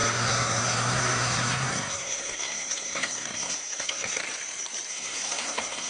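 Two-stroke chainsaw running, then falling in pitch as it winds down and fades about two seconds in. A steady high insect whine runs on throughout, and scattered cracks and rustles follow.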